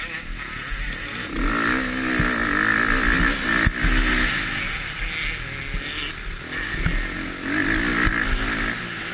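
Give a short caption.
Motocross bike engine running hard, its revs repeatedly rising and falling as the rider accelerates and shifts along the track.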